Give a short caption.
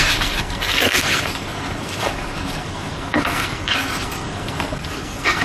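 Knife slicing through crisp napa cabbage leaves on a wooden cutting board.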